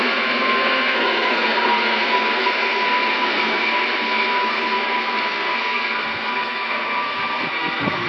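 Stadler FLIRT electric multiple unit pulling slowly into the platform, its traction motors whining in a few steady tones over a constant hiss of running noise, the main tone dipping slightly in pitch as it slows. A few low thuds come near the end.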